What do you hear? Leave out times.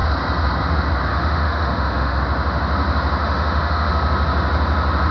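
Several diesel-electric freight locomotives pulling a train slowly off a siding, their engines a deep pulsing rumble with a thin steady whine above it, growing slowly louder as they approach.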